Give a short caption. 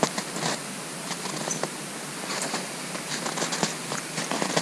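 Footsteps crunching in snow, irregular and unhurried, with a scatter of sharp crunches and clicks.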